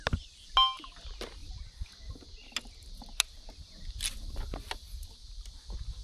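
Scattered clicks and knocks of gear being handled in a fishing kayak, over a low rumble of wind on the microphone and a steady high hiss.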